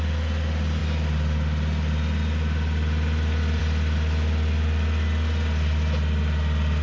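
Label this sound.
tractor engine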